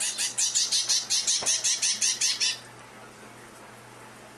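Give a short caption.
A zebra finch fledgling giving food-begging calls.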